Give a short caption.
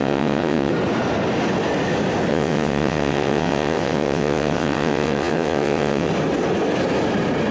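Freight train of tank cars and covered hopper cars rolling steadily past, with loud, constant steel-wheel noise on the rails.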